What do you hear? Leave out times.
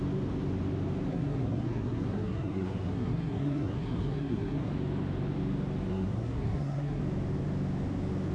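Sea Ray 400 Sundancer's twin engines running steadily at cruising speed, with the rush of churning wake water.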